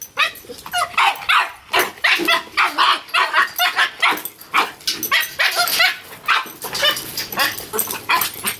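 Dogs barking over and over in short, quick barks, about two or three a second, easing off briefly near the end. Among them is a dog-aggressive Boston Terrier lunging and barking at another dog through the kennel fence.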